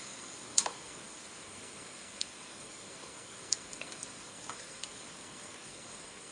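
A few faint clicks and taps as a small bundle of rechargeable battery cells with a wire attached is handled, the sharpest about a second in, over a steady low hiss.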